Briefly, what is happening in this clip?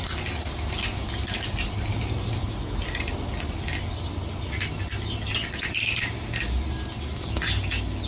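Cats crunching dry kibble: a quick, irregular run of crisp clicks over a steady low rumble.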